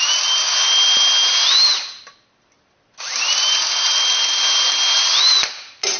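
Cordless drill with a small number 67 bit drilling holes through an automatic transmission's steel separator plate for a shift kit: two runs of a couple of seconds each, about a second apart, one per hole. Each has a high whine that rises as the drill spins up, holds steady, then climbs once more just before it stops. A shorter burst of noise follows near the end.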